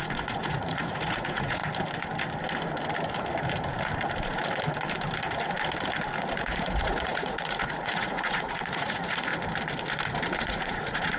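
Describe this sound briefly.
Steady underwater crackle made of many tiny, rapid clicks, with no single louder event.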